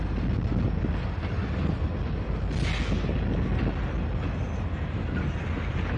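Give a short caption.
Norfolk Southern diesel locomotives passing at low speed, a steady deep engine rumble with wheels clicking over the track.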